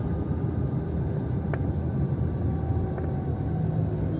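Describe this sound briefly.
Steady low rumble of a car's engine and tyres heard from inside the moving car.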